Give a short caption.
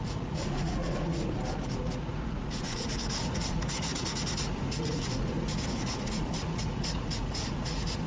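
Black felt-tip marker scratching across a paper easel pad in many quick, short strokes.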